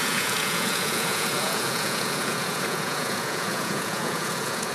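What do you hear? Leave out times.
Bacon sizzling on a griddle over a Primus propane camp stove, a steady hiss.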